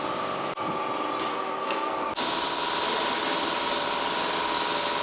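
Gravity-feed paint spray gun hissing steadily as compressed air atomises paint, with a steady whine through the hiss. It breaks off for an instant about half a second in, comes back louder about two seconds in, and stops suddenly near the end.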